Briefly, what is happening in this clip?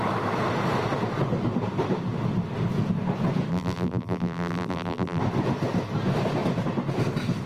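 Express passenger coach running at speed, heard at a coach window: a steady rumble with the clickety-clack of the wheels on the rails, and a rush of air.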